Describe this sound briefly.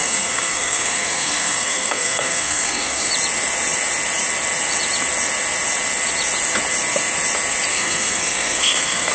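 Steady, high-pitched chorus of insects, crickets or cicadas, with a few faint short chirps over it.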